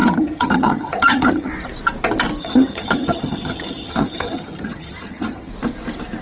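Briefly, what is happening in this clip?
Hands handling and pulling off the plastic end cover of an electric water heater (geyser).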